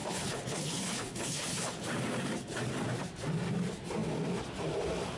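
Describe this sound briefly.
Heard from inside the car: an automatic car wash's brush and water spray working over the windshield, a dense, uneven wash of water and cloth on glass that swells and dips irregularly, with the machinery's motors humming underneath.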